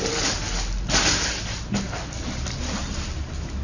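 Tissue paper rustling and crinkling as it is pulled back inside a shoe box, in irregular bursts, the loudest about a second in, then softer rustling.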